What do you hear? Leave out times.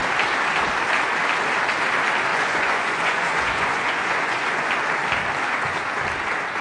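A large seated audience applauding.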